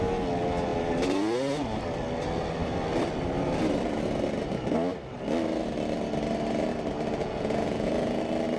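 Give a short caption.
Dirt bike engine heard from the rider's helmet camera, revving up and dropping back again and again as the rider accelerates and shifts.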